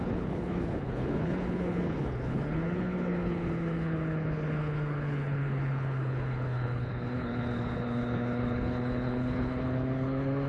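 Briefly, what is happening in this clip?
Motorcycle engine running at light throttle, with steady wind rush on the microphone.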